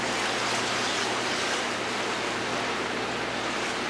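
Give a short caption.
Steady low hum of a cruise ship's engine under a rushing wash of water and wind as the boat moves through the bay.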